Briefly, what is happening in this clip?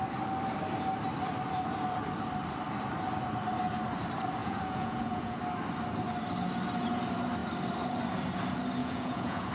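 Zurich Be 4/8 'Sänfte' tram with motorised Be 2/4 'Pony' cars rolling past at close range on street rails.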